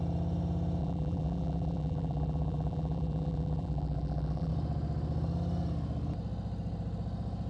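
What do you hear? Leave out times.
Harley-Davidson touring motorcycle's V-twin engine running at a low, steady throttle while the bike is ridden slowly through tight turns.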